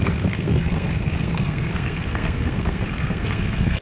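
Loaded touring e-bike and trailer rolling fast down a steep gravel track: a loud rumble of tyres on loose dirt and stones with constant small rattles from the bike and trailer. It cuts off suddenly near the end.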